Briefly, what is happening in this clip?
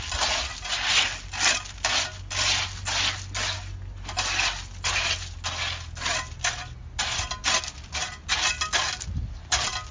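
Hand trowel scraping and spreading gravelly wet concrete: many short gritty scrapes with stones clinking, in quick irregular succession.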